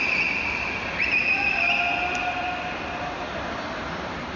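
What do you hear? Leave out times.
Spectators cheering at a swim race, with shrill drawn-out yells over the steady din of crowd noise and splashing in an echoing indoor pool.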